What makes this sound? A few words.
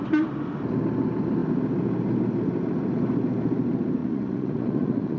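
engine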